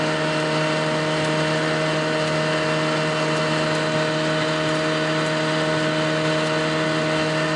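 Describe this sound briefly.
1964 Mercury Merc 110 two-stroke outboard motor running at a steady throttle and a steady pitch, driving a small boat along, with the rush of its wake and wind beneath the engine note.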